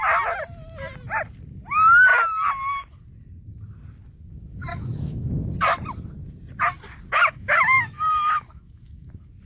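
Sled dogs whining and yelping in short cries that bend up and down in pitch. There is a longer whine about one and a half seconds in and a quick run of yelps between about four and a half and eight and a half seconds in, over a steady low rumble.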